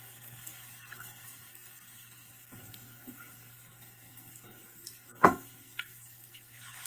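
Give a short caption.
Spoonfuls of spiced plantain mixture going into hot frying oil in a pan, sizzling in surges that die back between additions.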